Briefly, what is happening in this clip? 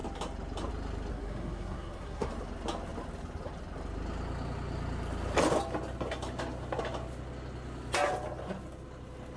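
Compact tractor engine running and working under changing load as its front-loader grapple pulls fence posts out of the ground.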